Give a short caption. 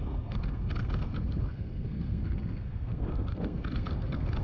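Wind buffeting the camera microphone as a mountain bike descends a dirt trail at speed, with the tyres rolling over the dirt and the bike knocking and rattling over bumps.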